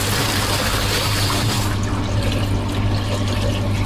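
Water hissing through a brass gate valve as its handwheel is turned shut. The hiss stops abruptly about two seconds in as the valve closes fully, leaving a steady low hum.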